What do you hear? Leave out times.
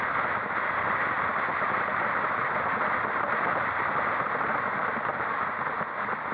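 Steady rushing road and wind noise of a vehicle on the move.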